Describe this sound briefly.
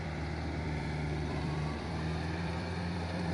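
Compact tractor's diesel engine running under load while driving a rotary tiller, with a high whine above the engine note.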